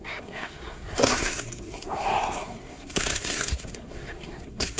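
Hooked small bass splashing at the water's surface as it is reeled up to the boat, in several short splashes.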